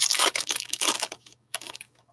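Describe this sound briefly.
Foil trading-card pack wrapper being torn open and crinkled by hand.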